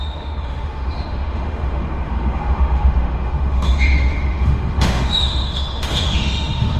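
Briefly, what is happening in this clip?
Badminton rally.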